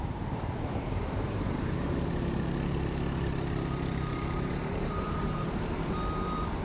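A truck's reversing alarm beeping about once a second, starting about three and a half seconds in, over the low running hum of an engine and steady road and wind noise.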